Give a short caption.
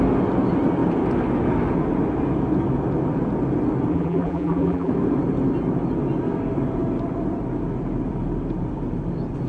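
Steady road and engine noise inside a moving car, picked up by a dashcam.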